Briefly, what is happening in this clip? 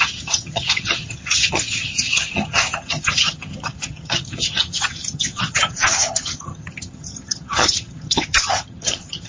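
Close-miked crunching and chewing of fresh green vegetable stalks, a dense run of irregular crunches with short lulls in between.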